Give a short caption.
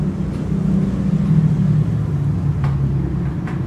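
A steady low hum.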